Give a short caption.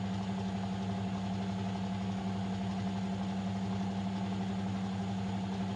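Front-loading washing machine spinning its drum fast.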